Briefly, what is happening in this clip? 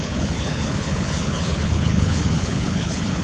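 Steady low engine rumble under a wash of outdoor background noise.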